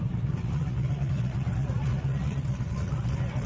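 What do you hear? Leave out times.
Turbocharged first-generation Chevrolet Camaro drag car idling with a steady low rumble.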